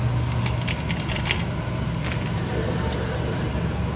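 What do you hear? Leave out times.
A metal utensil clicking and scraping against a stainless steel pan as instant jjajang noodles are stirred with their sauce.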